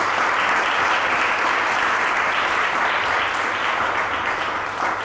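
Audience applauding at the close of a talk: many hands clapping together in a dense, even clatter that eases slightly toward the end.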